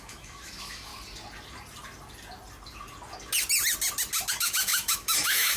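Blue Indian ring-necked parakeet giving a rapid run of about a dozen harsh squawks, then one longer screech near the end.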